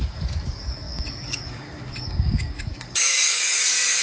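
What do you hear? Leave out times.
Angle grinder with a cut-off disc slicing through a thin stainless steel tray, whining in three bursts.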